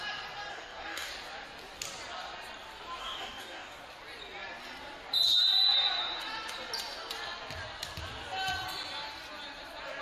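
Indoor volleyball match: a referee's whistle gives one short, high blast about five and a half seconds in, the loudest sound, the signal for the serve. Before and after it, voices murmur and echo around the hall, and a few sharp knocks follow as the ball is struck.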